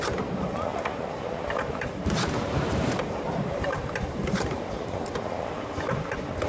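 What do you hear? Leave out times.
Wet wipe packing machine running: a steady mechanical hum with repeated sharp clacks and knocks from its sealing and cutting heads.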